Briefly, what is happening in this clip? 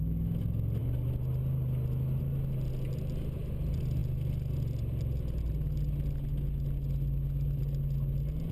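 Ford Raptor pickup driving a dirt trail, heard from inside the cab: the engine note climbs and falls again and again as the throttle is worked, over a steady rumble from the tyres and the road.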